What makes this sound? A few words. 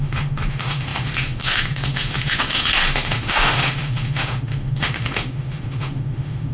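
card pack wrapper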